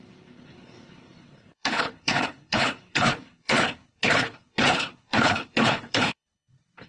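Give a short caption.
Hatchet chopping at a wooden slat.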